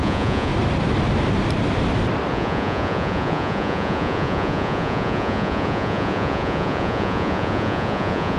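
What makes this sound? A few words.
waterfall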